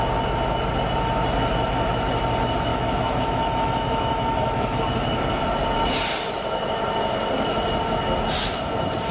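Class 66 diesel-electric freight locomotive passing with a train, its two-stroke V12 engine running steadily under a continuous rumble of wheels on rail. Two short hisses come about six and eight and a half seconds in.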